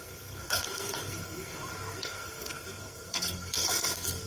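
A utensil clicking against a metal cooking pot a handful of times, most often near the end, as minced pork is added to boiling water. A low steady hum runs underneath.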